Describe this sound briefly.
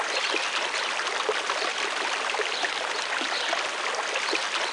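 Running water of a stream, a steady babbling with many small splashes and trickles.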